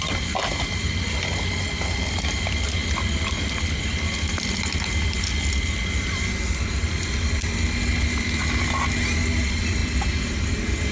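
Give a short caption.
Bucket of an RC model Caterpillar 349 excavator digging shale, with scattered sharp clicks and clinks of loose rock pieces over a steady low hum and a faint high steady tone.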